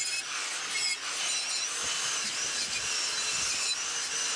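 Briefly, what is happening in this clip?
Corded handheld power tool spinning a small abrasive wheel against steel bearing flanges held in a bench vise, grinding and cleaning the metal.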